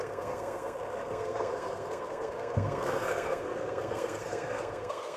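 Red cabbage simmering in a stainless-steel pot, a steady bubbling hiss as it comes to the boil, while a spoon is stirred through it. A dull knock about halfway through and a few light clicks near the end.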